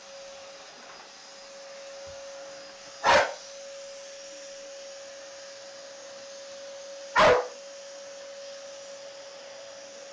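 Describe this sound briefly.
Vacuum cleaner running with a steady hum and whine while an American Staffordshire Terrier barks at it in short sharp bursts.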